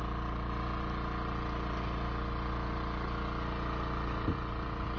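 An engine aboard a fishing boat idling steadily, with a single short knock about four and a half seconds in.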